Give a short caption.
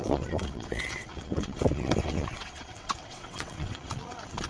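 Several horses walking close together, their hooves clip-clopping irregularly on packed dirt and gravel, with voices talking nearby.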